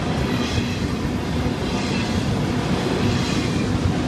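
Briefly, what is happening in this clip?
Florida East Coast Railway freight train's autorack and intermodal cars rolling past close by: a steady rumble and clatter of steel wheels on the rails.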